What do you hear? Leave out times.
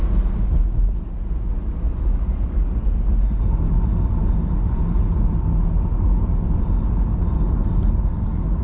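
A car driving on a city road, heard from inside the cabin: a steady low rumble of engine and tyres.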